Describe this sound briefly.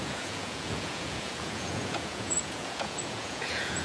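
Steady rushing of wind over the microphone while riding a bicycle.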